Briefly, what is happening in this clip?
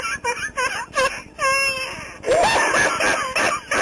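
High-pitched hysterical laughter: a rapid string of short 'ha' pulses with squealing rises and falls.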